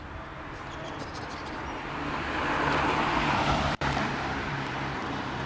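Road traffic: a vehicle passing, growing louder to about three seconds in and then fading, over a steady low hum.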